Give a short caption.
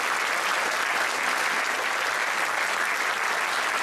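Audience applauding steadily.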